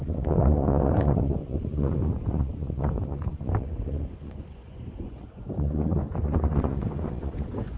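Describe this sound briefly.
Wind buffeting a phone's microphone.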